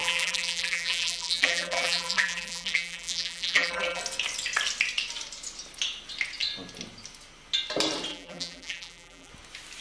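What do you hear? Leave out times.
Hot oil or sauce sizzling and crackling in a metal pot while a metal ladle stirs it, with a few ringing clinks of the ladle against the pot.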